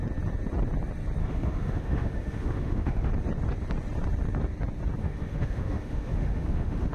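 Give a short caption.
Motorboat under way at speed: a steady engine hum beneath loud wind buffeting the microphone and water rushing past the hull.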